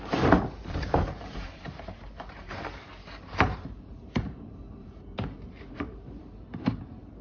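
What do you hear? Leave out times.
Eggs being set one by one into the plastic egg tray of an electric egg steamer.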